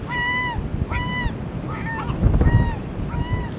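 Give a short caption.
Gulls fighting and calling.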